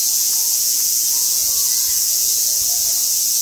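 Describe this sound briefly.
Dense, steady high-pitched chorus of summer cicadas, an unbroken hiss that never lets up.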